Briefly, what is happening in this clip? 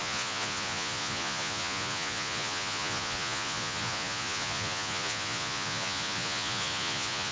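Steady hiss of rain, with scattered sharp pops and clicks of a crackling wood fire, a couple of them louder than the rest.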